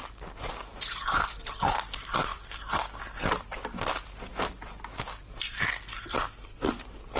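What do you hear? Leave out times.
Close-miked crunching of hollow ice being bitten and chewed.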